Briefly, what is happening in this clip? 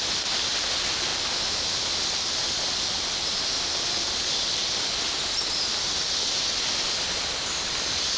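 Rainforest background: a steady high-pitched hiss that slowly swells and fades, with a few faint clicks or snaps from the canopy.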